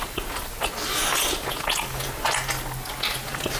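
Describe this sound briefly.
Close-up eating sounds of two people eating rice, luchi and chicken curry with their hands: irregular wet chewing, lip smacks and biting.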